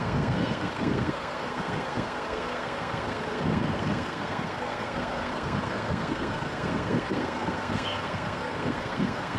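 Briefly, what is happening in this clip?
Twin-engine wide-body jet airliner, landing gear down, passing low overhead on landing approach.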